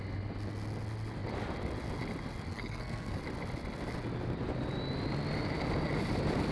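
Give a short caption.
Motorcycle engine running under way on a twisty road, its revs rising and falling several times through the gears, with a higher whine climbing as it pulls, over steady wind noise.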